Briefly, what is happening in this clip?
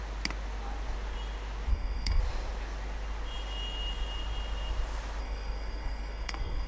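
About six sharp, separate computer mouse clicks, spread unevenly, over a steady low hum and faint room hiss.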